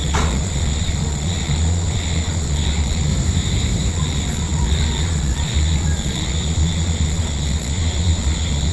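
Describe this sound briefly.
Outdoor evening ambience: insects chirring steadily in high, even bands over a constant low rumble.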